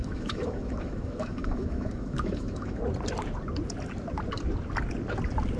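Small sea waves lapping and splashing against the boulders of a rocky jetty: a steady wash of water with many little splashes and drips.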